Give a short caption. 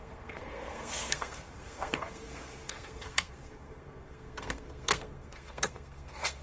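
Metal hard-drive caddy being handled and fitted into the sheet-metal chassis of an all-in-one PC: irregular clicks and knocks, with a few sharper clacks, over a low steady hum.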